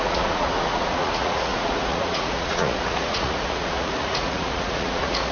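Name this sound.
clock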